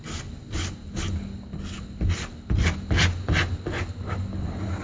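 Epoxy putty being mixed on cardboard with a small plastic tool: repeated, irregular scraping and rubbing strokes, roughly two a second, as the paste is worked together with its hardener.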